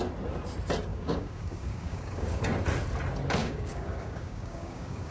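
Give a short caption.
Heavy earthmoving machine's diesel engine running with a steady low rumble, with frequent sharp clanks and knocks over it.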